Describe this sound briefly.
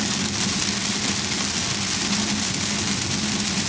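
Heavy rain on a Volvo S90's roof and windshield, heard inside the cabin over the car's steady engine and road drone as it drives on a wet road.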